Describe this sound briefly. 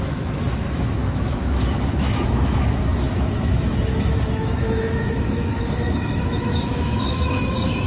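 Passenger train rolling slowly into a terminus station, its wheels squealing on curved track and points in several bouts over a steady low rumble.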